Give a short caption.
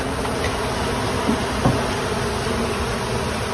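Steady hum of many honey bees buzzing around their exposed comb as the colony is being cut out and moved. A few faint clicks from the comb and frame being handled.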